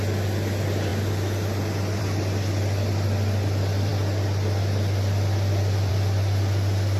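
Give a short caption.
Truck-mounted borewell drilling rig running while it drills: a loud, steady drone with a deep hum and a noisy rush as rock dust is blown out of the hole.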